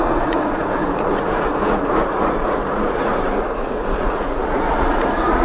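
Steady rushing noise of a Himiway Zebra fat-tire e-bike under way, with a faint whine from its 750 W rear hub motor that drifts in pitch and climbs near the end.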